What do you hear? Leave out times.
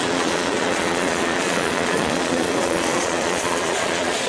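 Norfolk Southern freight train's tank cars and boxcars rolling past close by: a steady, loud noise of steel wheels running on the rails.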